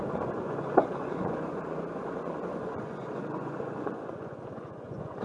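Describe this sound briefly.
Suzuki Burgman scooter riding on a gravel road.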